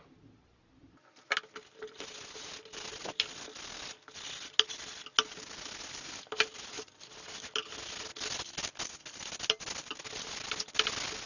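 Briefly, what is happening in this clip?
Hand sanding of a metal lamp shade with sandpaper: a dry, scratchy rasp of rapid back-and-forth strokes.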